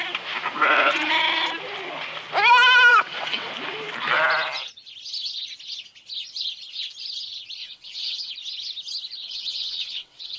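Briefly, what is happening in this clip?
Young goat kid bleating several times.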